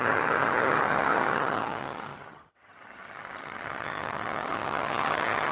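Ferrari FF's 6.3-litre V12 idling steadily under the open hood. The sound fades out to silence about two and a half seconds in and fades back up.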